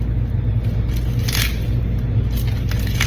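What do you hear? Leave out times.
Lettuce leaves being torn apart by hand.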